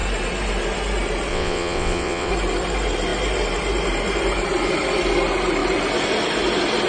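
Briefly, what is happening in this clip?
Simulated diesel truck engine from a miniature RC truck's sound unit, idling and revving.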